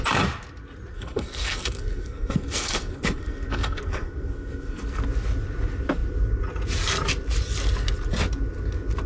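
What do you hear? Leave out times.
Cordless impact driver driving screws into wooden frame boards.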